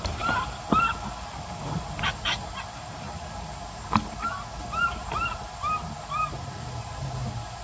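Baby macaque calling in short, high, arched cries: two in the first second, then a run of five or six about every half second from about four and a half seconds in. A few sharp clicks fall between the calls.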